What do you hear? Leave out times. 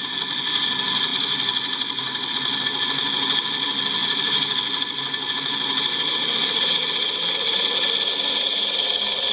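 Simulated helicopter engine sound from a MrRCSound V4.1 sound system, played through transducers on a foam-block resonator mounted on a quadcopter: a steady, loud engine hum with a high whine.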